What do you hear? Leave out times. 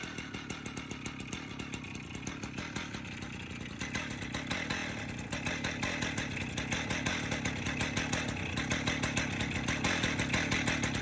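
Stihl TS410 cut-off saw's two-stroke engine running after a cold start in freezing weather.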